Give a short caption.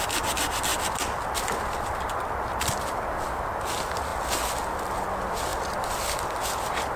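Dry dead branches being gathered for firewood: wood scraping and rubbing, with a few sharp cracks of dry wood snapping.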